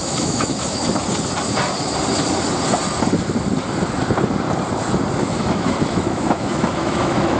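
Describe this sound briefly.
Px29-1704 narrow-gauge steam locomotive working a passenger train past at close range, its exhaust beating steadily.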